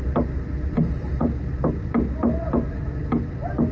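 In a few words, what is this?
breathing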